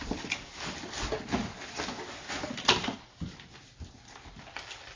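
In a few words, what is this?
handling noise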